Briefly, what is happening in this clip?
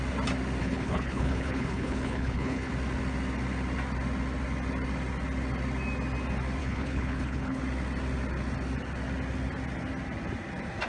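Engine of a land-leveling earth-moving machine running steadily, a low hum with a few faint clicks.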